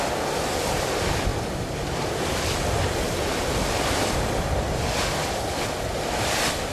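Wind and waves at sea: a steady rush of wind with a low rumble on the microphone, and water washing in brief surges every second or two.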